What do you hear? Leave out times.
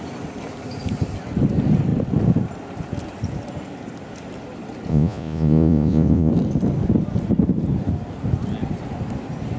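Wind buffeting the microphone in irregular gusts of low rumble, over street ambience with passers-by talking.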